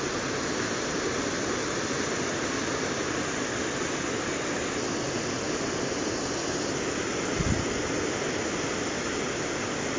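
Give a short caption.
Water of Keila waterfall pouring over a rock ledge and falling into the pool below, a steady roar.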